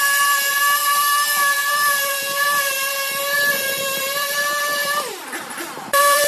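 Husqvarna two-stroke chainsaw running at high revs, ripping a log lengthwise, with a steady high whine. About five seconds in, the revs fall away and the sound drops off. Just after six seconds it comes back abruptly at full revs.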